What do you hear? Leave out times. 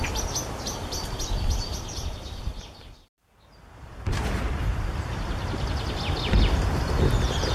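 Songbirds singing.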